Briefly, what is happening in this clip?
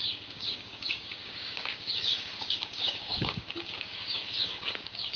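Hellenic Hound (Greek scent hound) making dog sounds as it moves about on concrete, over a run of many short high ticks.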